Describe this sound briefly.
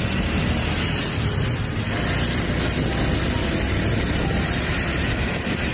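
Steady engine rumble with wind and road noise, heard from aboard a moving vehicle in city traffic.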